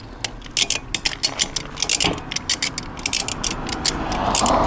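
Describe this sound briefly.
Homemade hand winch made from a ratchet strap, its handle pumped back and forth so the steel pawl clicks over the spool's teeth in quick runs of sharp clicks, winding in rope under heavy load to drag a pickup truck.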